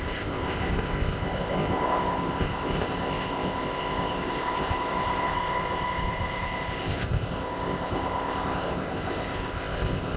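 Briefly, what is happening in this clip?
UH-60 Black Hawk helicopter hovering low, heard loud and steady from the open cabin door: heavy rotor and engine noise with a steady high whine on top.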